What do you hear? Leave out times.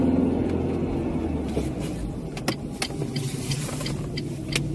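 Car engine and road noise heard from inside the cabin while driving.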